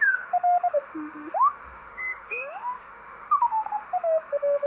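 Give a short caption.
Homebuilt single-board superheterodyne receiver being tuned across the 80-metre amateur band. Band hiss is heard with whistling beat tones that slide up and down as the dial turns.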